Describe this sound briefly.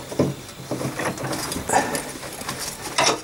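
Bench vice being screwed shut by its sliding handle to press a silentbloc rubber bush into a suspension arm's eye, with a series of irregular clicks and creaks from the vice screw and handle under heavy load. The bush is going in stiffly.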